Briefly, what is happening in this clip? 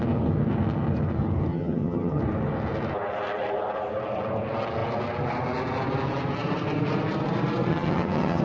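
Spanish Air Force EF-18 Hornet's twin General Electric F404 turbofans, a loud, continuous jet roar as the fighter flies its display.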